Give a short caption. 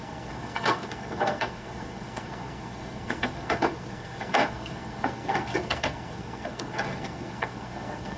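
Metal I/O shield being pushed and snapped into the rear opening of a 3D-printed PLA case: irregular small clicks and snaps of metal on plastic.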